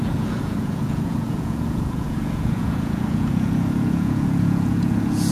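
Light homebuilt aircraft's piston engine running at low power as the plane rolls along the ground toward the listener, a steady low rumble slowly growing louder. Its note sounds a little agricultural, like a small tractor.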